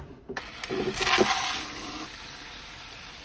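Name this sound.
rice pouring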